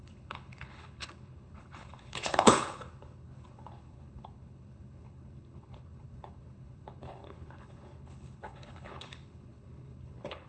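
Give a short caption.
Clear slime being stretched, squeezed and pressed by hand, making irregular sticky clicks, pops and crackles.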